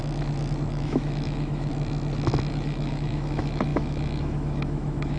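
A steady low hum in the car's cabin, broken by a few short sharp clicks as a smartphone is handled and tapped.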